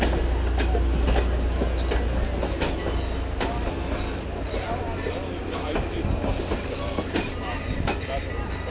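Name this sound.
train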